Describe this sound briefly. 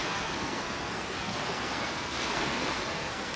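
Small ocean waves breaking and washing up a sandy beach, a steady rushing wash of surf, with wind buffeting the microphone.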